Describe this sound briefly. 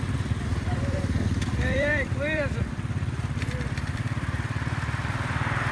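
Steady low rumble of the engine of the vehicle the recording is made from, driving along a street.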